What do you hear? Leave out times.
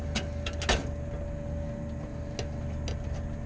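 Steady drone of a dive boat's machinery: a low hum with a couple of steady higher tones. Scattered clicks and knocks sound over it.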